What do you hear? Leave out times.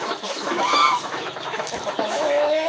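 Chickens clucking continuously while feeding on rice.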